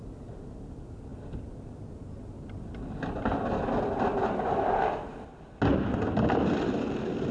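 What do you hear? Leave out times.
Skateboard slapping onto a long stucco ledge with a sharp crack.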